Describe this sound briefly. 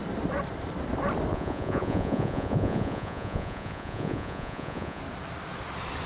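A tour bus's engine running as it pulls up.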